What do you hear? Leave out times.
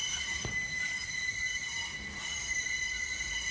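Rail train wheels squealing, a sustained high screech of several steady tones over a low rumble.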